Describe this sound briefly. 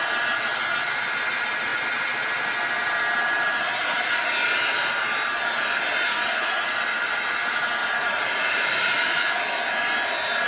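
Handheld hair dryer blowing steadily on a journal page to dry wet paint, with a faint motor whine in the rush of air.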